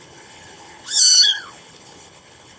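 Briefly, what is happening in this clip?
Young kitten meowing loudly.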